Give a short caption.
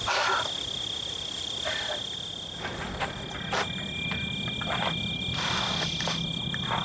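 Steady, high-pitched drone of a forest insect chorus.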